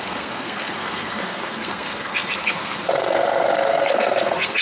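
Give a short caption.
Rainforest soundscape of animal calls.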